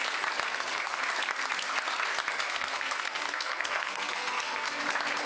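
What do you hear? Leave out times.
A roomful of guests clapping: steady, sustained applause that keeps going without a break.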